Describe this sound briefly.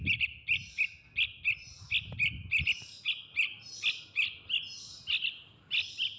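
Sooty-headed bulbul (trucukan) chick calling.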